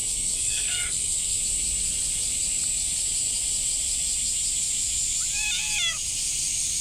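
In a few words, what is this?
cat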